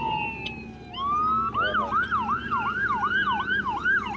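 Police boat siren: a slow falling wail, then a little over a second in it switches to a rapid yelp, rising and falling about three times a second.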